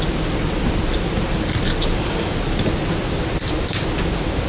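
A few faint, light clicks and taps of small carbon-fibre drone frame parts being handled and fitted together by hand. The sharpest click comes about three and a half seconds in.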